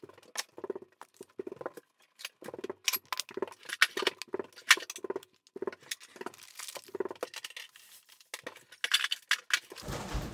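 Off-camera kitchen clean-up: a string of clicks, knocks and clinks from jars, containers and utensils being put away, with dull thumps among them. A steady rushing noise starts near the end.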